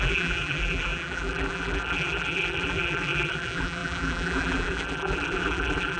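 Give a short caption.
Small four-stroke single-cylinder mini trail bike engine running under way on a dirt road, its pitch drifting slowly up and down.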